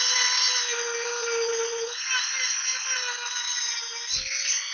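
Handheld rotary tool with a small sanding drum running at a steady high whine while sanding the edge of a wooden knife handle, the pitch wavering slightly as the drum bears on the wood. A brief soft thump just past four seconds in.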